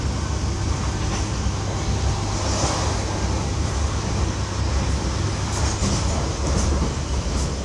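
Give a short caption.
Inside a moving Class 323 electric multiple unit carriage: a steady low rumble of the train running on the rails, with a few faint light clicks of interior rattles.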